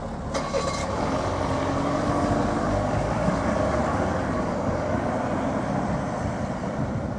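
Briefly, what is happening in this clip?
Road traffic moving off across a level crossing as the barriers lift.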